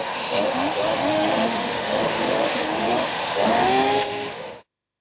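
Several petrol string trimmers (brushcutters) running together, their engines surging up and down in pitch again and again as the throttles are worked. The sound cuts off suddenly near the end.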